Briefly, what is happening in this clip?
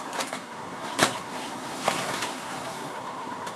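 Heavy plastic sacks of dry dog food being handled, slid and set down on a van's metal cargo floor, giving a handful of irregular thuds and knocks over a steady hum.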